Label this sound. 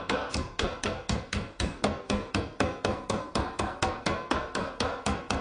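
hammer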